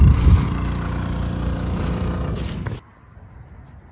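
A motor running steadily at a constant speed, under the last syllable of a man's voice. It cuts off abruptly about three seconds in, leaving near silence with a few faint clicks.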